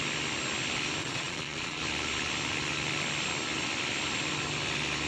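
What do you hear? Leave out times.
Cummins KTA19 marine diesel, a turbocharged in-line six, running loud through its exhaust stack.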